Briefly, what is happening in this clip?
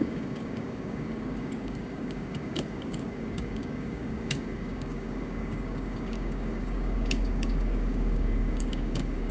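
A dimple lock pick working the pin-in-pin stacks of a Kenaurd Mul-T-Lock-style mortise cylinder under tension, giving faint, scattered metallic clicks and small scrapes.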